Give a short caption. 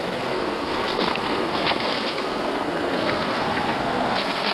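River water running steadily, with several short splashes as a hooked fish thrashes at the surface.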